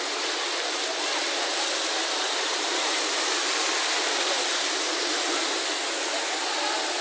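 Steady rush of water from ornamental fountain jets spraying and splashing into their pool.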